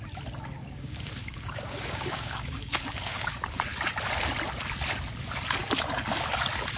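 Water sloshing and splashing with scattered small clicks and knocks, over a steady low rumble.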